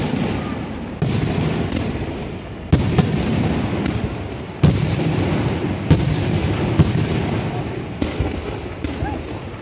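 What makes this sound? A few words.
fireworks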